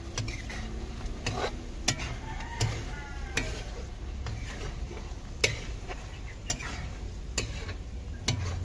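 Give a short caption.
Metal spatula and lid clanking and scraping against a wok of squid adobo.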